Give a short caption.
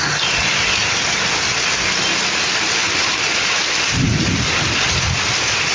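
Heavy rain pouring down in a windstorm, a dense steady rush of water.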